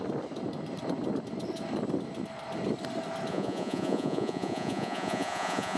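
Class 67 diesel locomotive's EMD two-stroke V12 engine running as it hauls coaches slowly in, with irregular clicks and knocks from the wheels crossing pointwork.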